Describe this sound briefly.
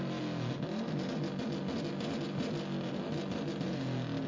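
Several turbocharged Subaru WRX flat-four engines revved together through modified exhausts, their pitches rising and falling over and over and crossing one another, with a crackle of short pops throughout.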